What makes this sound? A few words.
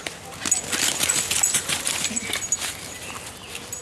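leaf litter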